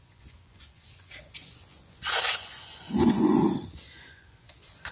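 Light rustling of paper and small taps as cut paper pieces are moved and handled on a craft mat, with a breathy intake and a short low hum from the crafter a little past the middle.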